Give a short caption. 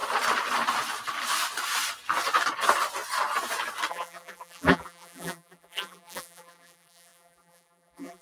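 Large sheets of brown shipping paper rustling and crinkling as rolled drawings are handled and unrolled.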